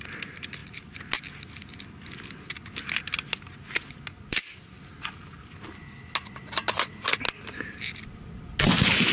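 Scattered metallic clicks and clacks of an AR-15 being worked by hand to clear a repeating brass-ejection malfunction. About eight and a half seconds in comes a single shot from the .223 rifle through its Liberty Infiniti X suppressor, the loudest sound, with its echo trailing away over a second or so.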